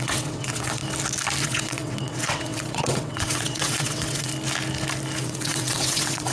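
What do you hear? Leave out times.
Bubble wrap and clear plastic wrapping crinkling and crackling as they are peeled off a packaged diecast model car by hand, with scattered sharp snaps. A steady low hum sits underneath.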